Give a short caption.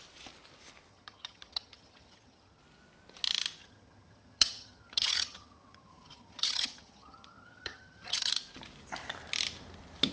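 Motorcycle roller chain clicking and rattling as it is handled at the rear sprocket.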